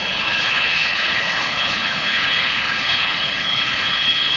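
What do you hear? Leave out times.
Boeing 727's three rear-mounted Pratt & Whitney JT8D turbofans running as the airliner rolls along the ground past the listener: a steady rushing noise with several high whining tones over it, holding an even level with no surge of power.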